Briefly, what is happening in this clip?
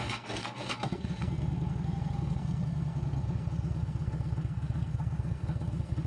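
2008 Harley-Davidson Ultra Classic's 96-cubic-inch V-twin being started.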